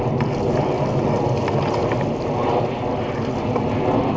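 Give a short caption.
Wind buffeting the microphone and water rushing along the hull of a sailboat under way, a steady loud rush.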